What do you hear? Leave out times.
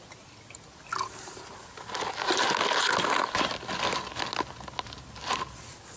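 Camp cooking gear being handled at a backpacking stove: intermittent rustling, crinkling of plastic packaging and small clicks.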